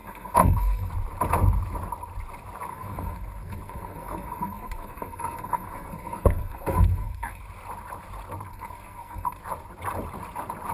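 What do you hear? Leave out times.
Canoe being paddled on choppy, windy water: water splashing and slapping against the hull.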